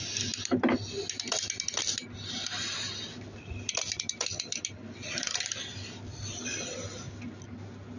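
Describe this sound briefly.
Small plastic toy popcorn cart being handled, its loose plastic popcorn pieces rattling inside the clear case in several short bursts of clicks and clatter.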